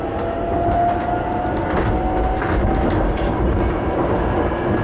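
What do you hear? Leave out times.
Stockholm metro train heard from inside the car as it pulls away.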